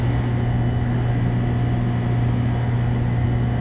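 Steady low hum with an even hiss, unchanging throughout: room background noise with no distinct events.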